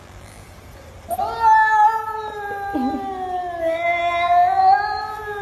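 A cat's long, drawn-out warning yowl, a low moaning cry held for several seconds that wavers slowly up and down in pitch. It starts about a second in.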